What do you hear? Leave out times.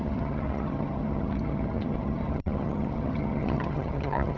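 SUV driving slowly over a rough dirt track, heard from inside: a steady engine hum that changes pitch a couple of times, with a few sharp knocks and clicks from the car going over bumps.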